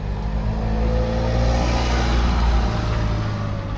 Kapetan Foufa, Ptolemaida, Greece - Parking spot
Αποκεντρωμένη Διοίκηση Ηπείρου - Δυτικής Μακεδονίας, Ελλάς, March 2022